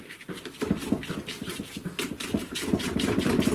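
Bristle brush dabbing and scrubbing oil paint onto primed paper: a quick, irregular run of scratchy taps that thickens about a second in.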